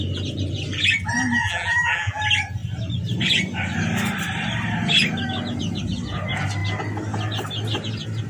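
Rooster crowing and clucking, with a long call about a second in and more calling a few seconds later. Short clicks and rattles come from the metal cage door as it is opened.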